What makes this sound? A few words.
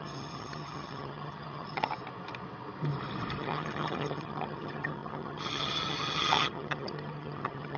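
scuba regulator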